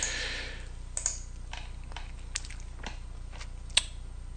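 Computer mouse clicking: about seven sharp, faint single clicks spread out as menus and a drop-down list are worked, the loudest about four seconds in, over a faint steady low hum.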